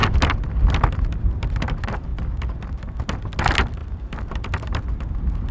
Old Sarum, Salisbury, UK - 057 Planning notice in the wind.